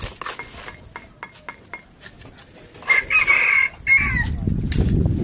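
A rooster crowing once, about a second long, ending in a falling note, a little past the middle. It comes after a few scattered light clicks, and just after the crow a steady low rumble sets in and is the loudest sound.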